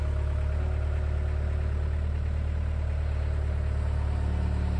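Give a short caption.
Caterpillar 307 mini excavator's diesel engine running steadily with a low drone while the boom lifts and holds a pulled tree stump.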